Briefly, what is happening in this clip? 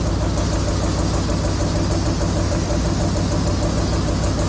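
CNC punch press punching holes in a stainless steel sheet in a rapid, steady stream of strokes, over the constant hum of the machine's drive. It starts abruptly and keeps an even, fast rhythm.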